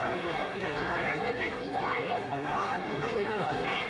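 Several people talking at once, overlapping chatter with no single voice standing out.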